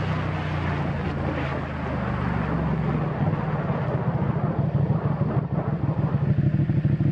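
Ducati Panigale's V-twin engine running at low road speed, with rushing air noise on the microphone. About halfway through the air noise fades and the engine settles into a lumpy, pulsing low-rev beat that grows louder toward the end.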